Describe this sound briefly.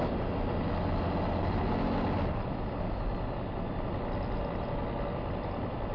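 Detroit Diesel Series 60 12.7-litre diesel engine of a coach running loud and steady under way, through an Allison B500 automatic transmission.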